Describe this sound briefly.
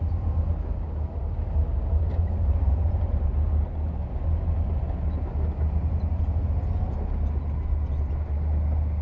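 Heavy earthmoving equipment's diesel engine running steadily, with a strong, even low-pitched drone.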